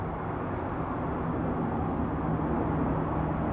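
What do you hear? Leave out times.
Road traffic passing.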